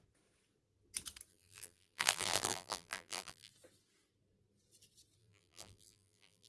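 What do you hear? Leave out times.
Stationery being packed into a plastic pencil box: sharp plastic clicks and taps as pieces are set in place, with stretches of paper and plastic rustling and sliding.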